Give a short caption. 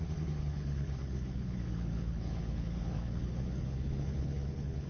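Kawasaki sport bike's inline-four engine heard from onboard at low road speed.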